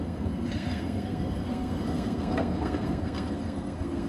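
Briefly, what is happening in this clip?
Škoda 15T ForCity low-floor tram running past at close range.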